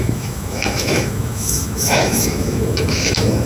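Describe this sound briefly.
Small plastic LEGO pieces being handled and set down on a wooden table: a few light clicks and taps.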